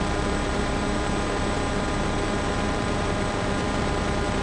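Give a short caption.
Steady hiss with a low electrical hum and buzz from an old video-tape recording; no game sounds stand out.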